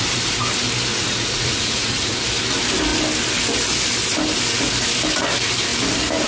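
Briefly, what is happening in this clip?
Chicken pieces frying in masala in a pan with a steady sizzle.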